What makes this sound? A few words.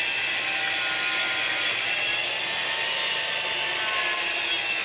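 track saw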